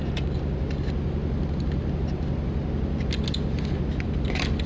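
A few faint clicks of hard plastic as a Masterpiece Optimus Primal action figure's forearm panel and blaster are worked by hand, the clearest about two-thirds of the way through, over a low steady hum.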